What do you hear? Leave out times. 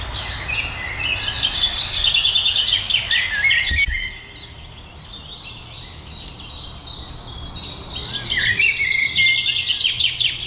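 Songbirds singing and chirping almost without pause: quick high twitters and trills, over a low steady rumble.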